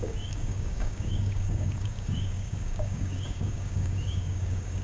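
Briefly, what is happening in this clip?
Largemouth bass being released by hand over the side of a boat: light water sloshing around the hand and fish.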